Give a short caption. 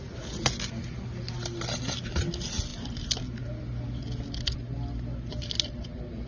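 Syrian hamster nibbling at a seed-coated treat in a walnut shell.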